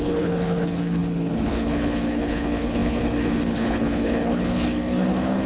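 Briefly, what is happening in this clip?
Yamaha MT-10's crossplane inline-four engine, breathing through a LeoVince decat exhaust, under hard riding. Its pitch climbs and falls again and again as the bike accelerates and slows.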